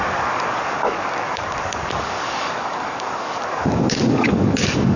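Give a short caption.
Wood fire in a rocket stove with a frying pan on top: a steady hiss with scattered sharp clicks and knocks.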